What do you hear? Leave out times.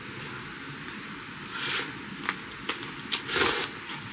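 A person slurping instant ramen noodles from a stainless steel cup.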